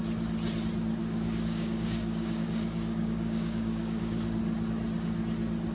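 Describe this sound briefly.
A steady low machine hum.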